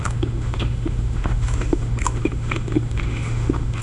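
Close-miked chewing of a mouthful of food: irregular wet smacks and small clicks of the mouth, over a low steady hum.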